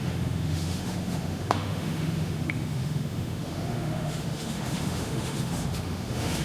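Marker pen writing on a whiteboard: faint scratchy strokes with a small click about two seconds in, over a steady low hum.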